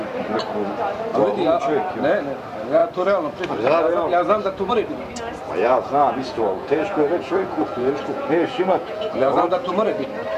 Baščaršija, Sarajevo, Bosnia and Herzegovina - Sarajevo street
September 1996 - Bosnia after war. Recorded on a compact cassette and a big tape recorder !
In the center of Sarajevo and near the Baščaršija, people are happy. Everybody is in streets, drinking mint tea and discussing.
10 September 1996, 10:00